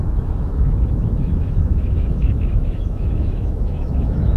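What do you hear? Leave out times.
Steady low rumble of a twin-engine jet airliner's engines as it climbs out after takeoff, with small birds chirping in short high calls over it.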